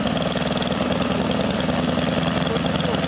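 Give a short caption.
O.S. FT-160 four-stroke boxer twin glow engine of a giant-scale RC model plane, freshly started by flipping the propeller by hand, running steadily on the ground.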